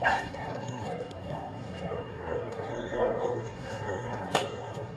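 Dogs barking in a shelter kennel: a sharp bark just after the start and another about three seconds in, with faint high yips between and a single sharp click near the end.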